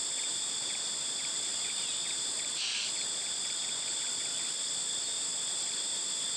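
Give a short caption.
A steady, high-pitched insect chorus with several piercing tones held together.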